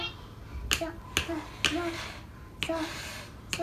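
Small xylophone's bars struck one at a time with mallets: about six short wooden notes with a brief ring, slow and unevenly spaced, as a tune is picked out.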